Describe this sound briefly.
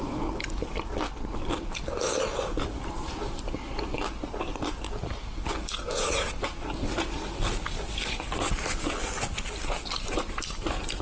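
Close-miked mukbang eating: steady wet chewing and lip smacking made of many small clicks.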